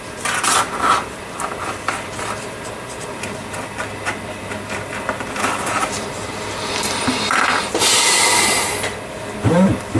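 Small handling sounds of a weathering-pigment applicator working against a plastic compact and plastic model tank tracks: scattered light taps and scrapes, then a sharp click about two-thirds through, followed by about a second of rubbing. Two short falling squeaks come near the end.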